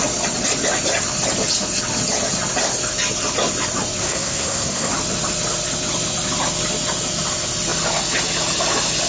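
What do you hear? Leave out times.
CNC plasma cutter torch cutting 3/16-inch steel plate: a loud, steady hiss of the arc and its air jet.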